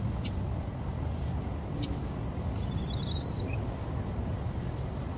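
Steady low outdoor rumble, with a brief high bird chirp about two and a half seconds in and a few faint clicks.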